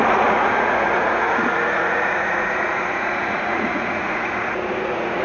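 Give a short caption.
Electric train running past on the line.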